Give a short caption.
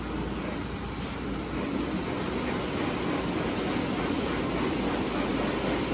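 Lionel O gauge model steam locomotives running on three-rail track, a steady rolling noise of wheels on the rails and the motor.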